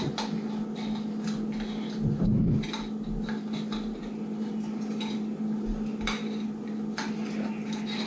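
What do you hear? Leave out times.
Scissors snipping around the rim of a thin metal can, a run of small sharp clicks and crinkles over a steady low hum.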